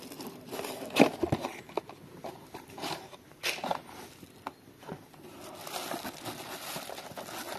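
A cardboard box being opened by hand, its flaps folded back and the plastic packing around the engine crinkling, in irregular rustles and light knocks. The loudest knock comes a little under one and a half seconds in, and a denser run of crinkling follows in the last few seconds.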